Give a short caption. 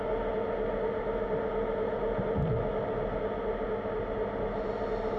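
Steady underwater machinery hum, pitched and unchanging, typical of a ship's engine or generator carried through the water.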